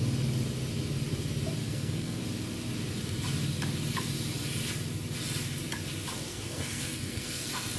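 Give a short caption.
Pork belly sizzling and frying in a pan on a gas burner while it is stirred with chopsticks, which tap and scrape against the pan now and then.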